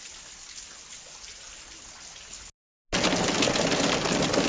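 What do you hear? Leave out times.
Hail falling steadily, a dense even hiss.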